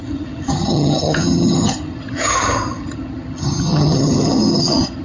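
A child imitating snoring for a sleeping toy truck: two snore cycles, each a long rasping inhale followed by a short breathy exhale.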